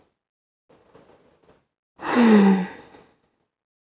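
A woman's audible sigh while hanging in a ragdoll forward fold: one breathy exhale with a little voice in it, pitch falling slightly, about two seconds in and lasting under a second.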